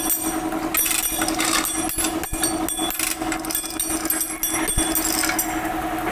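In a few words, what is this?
chain hoist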